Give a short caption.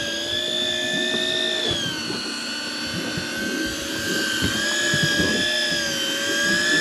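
Daiwa Tanacom electric fishing reel's motor whining steadily as it winds in line, its pitch wavering slightly, with a few soft knocks underneath.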